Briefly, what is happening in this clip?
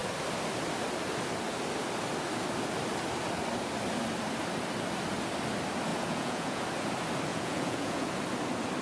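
Whitewater rapids of a mountain stream rushing steadily over rocks, the stream running high after days of rain.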